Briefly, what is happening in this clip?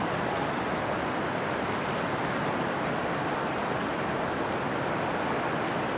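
Steady rushing noise of river water and wind on the microphone, with a few faint short high chirps.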